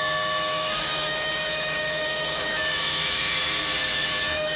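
Shapeoko CNC router's trim-router spindle running at high speed while it mills a pocket in wood, a steady whine over the hiss of the cut. The pitch dips and recovers slightly a few times as the bit takes more or less load.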